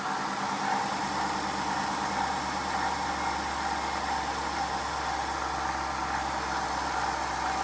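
Dodge Durango's 5.7L Hemi V8 idling steadily, with a rattly noise from the water pump. The pump is failing: it neither leaks nor overheats, but it rattles whenever the engine runs.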